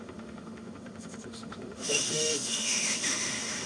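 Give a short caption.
Myford ML7 metal lathe running steadily while a knife tool takes a light turning cut on a brass workpiece.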